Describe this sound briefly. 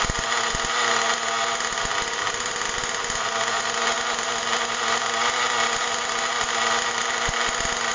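A 1/8-scale nitro buggy engine being started on an electric starter box.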